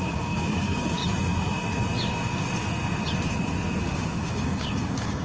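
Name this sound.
camera zoom motor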